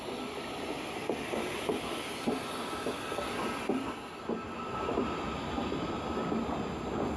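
Class 88 electro-diesel locomotive and its container wagons rolling slowly past on arrival: a steady rail rumble with wheels clicking over the rail joints every half second or so.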